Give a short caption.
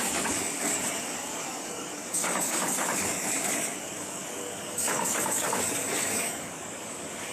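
Automatic partition assembly machine running, slotting corrugated cardboard dividers together into grids.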